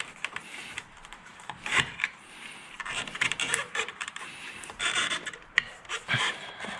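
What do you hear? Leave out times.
Hard plastic scraping, rubbing and clicking as hands work the car's black plastic air-intake ducting and trim loose.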